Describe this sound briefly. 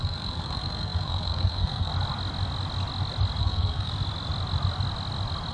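Steady night background through a trail camera's microphone: a constant high-pitched whine over hiss and an uneven low rumble.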